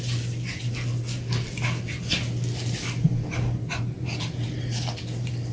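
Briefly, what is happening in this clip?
Two miniature schnauzer puppies at play: quick irregular scuffling and breathing sounds over a steady low hum.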